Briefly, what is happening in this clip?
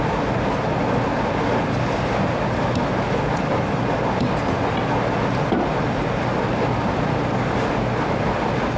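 Steady background hum and noise, with a few short clicks and taps scattered through as a screwdriver drives screws into the plastic rear housing of a DeWalt angle grinder.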